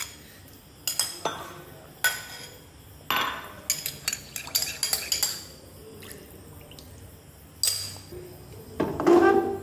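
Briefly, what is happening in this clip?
Kitchen utensils and an aluminium cooking pot clinking and knocking in a string of irregular sharp clicks.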